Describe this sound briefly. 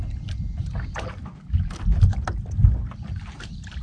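Wind buffeting the microphone and water slapping against the hull and outrigger of a small boat at sea: a low, uneven rumble.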